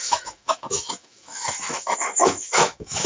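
Styrofoam board squeaking and scraping against the ceiling in short, irregular squeaks as it is slid forward and pressed into place.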